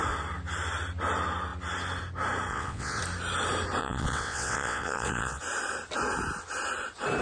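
Heavy breathing in uneven, repeated breaths, over a steady low hum that stops about halfway through.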